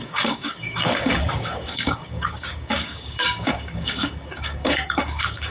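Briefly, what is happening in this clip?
A person chewing a mouthful of rice and fish close to the microphone, with irregular wet mouth clicks and smacks. Fingers mix rice on a steel plate.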